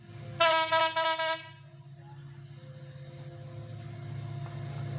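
Diesel locomotive horn sounding a quick run of short blasts, then the low rumble of the approaching coal train's locomotive growing steadily louder.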